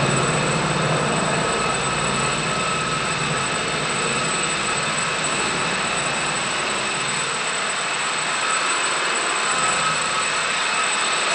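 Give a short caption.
Aérospatiale Gazelle helicopter hovering just above the ground: steady whine from its Turbomeca Astazou turboshaft, with several high steady tones over rotor noise.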